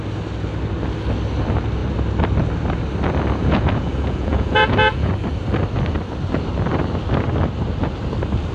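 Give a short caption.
Wind buffeting the microphone and road noise from a motorcycle ridden on a wet road, with a low steady rumble underneath.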